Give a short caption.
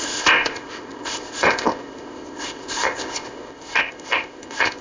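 Kitchen knife chopping food on a cutting board.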